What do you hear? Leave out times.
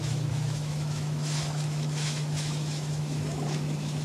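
Wild turkeys calling as they move through dry leaf litter.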